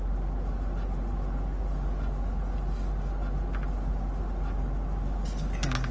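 Steady low hum inside a car cabin, with a few faint clicks of small objects being handled.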